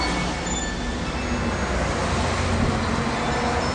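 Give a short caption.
Street traffic.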